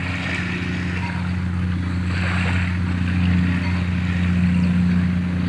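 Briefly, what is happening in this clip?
Boat engine running with a steady low drone, and a faint hiss that swells and fades.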